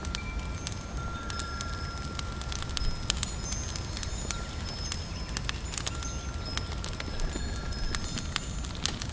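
Soft fantasy ambience: a steady low rumble under scattered tinkling, chime-like high notes and small clicks, with one slightly louder pop about three seconds in.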